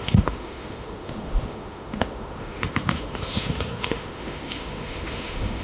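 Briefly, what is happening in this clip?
A bird singing outdoors in three bouts of high, falling chirps.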